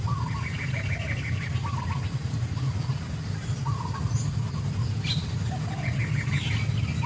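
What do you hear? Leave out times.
Forest birds calling.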